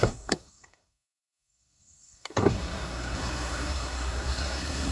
Sound effects > Vehicles
Car Windows Down, Up
Car windows being wound down, then wound up. Motors whirring, window seals clunking. Recorded on the Samsung Galaxy Z Flip 3. Minor noise reduction has been applied in Audacity. The car used is a 2006 Mazda 6A.
electric, close